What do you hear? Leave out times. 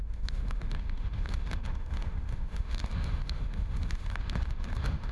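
Typhoon eyewall wind blasting across the microphone in a constant deep rumble, with rain and spray spattering the camera in a dense crackle of sharp ticks.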